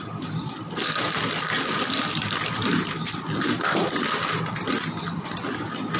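Plastic foil snack packets crinkling and crackling as they are handled and pulled open, starting about a second in, with one sharper crackle a little past the middle.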